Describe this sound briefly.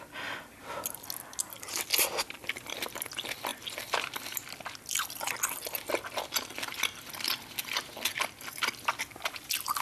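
Close-miked eating of sauce-coated king crab and lobster: wet chewing, biting and smacking mouth sounds in quick, clicky succession.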